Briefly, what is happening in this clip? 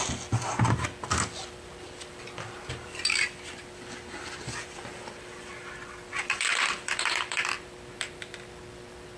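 Crinkling and rustling of crumpled paper sheets being handled and pressed against a spray-paint board in scattered short bouts.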